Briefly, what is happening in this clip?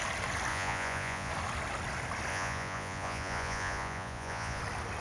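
Lake water lapping at the shore.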